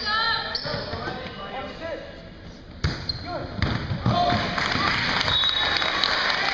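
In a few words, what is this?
volleyball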